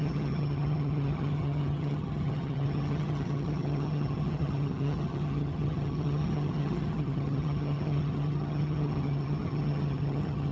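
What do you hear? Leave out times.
Airliner cabin noise during the climb: the engines running steadily, a deep even hum over a rushing haze.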